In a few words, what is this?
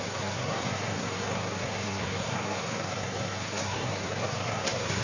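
truck engine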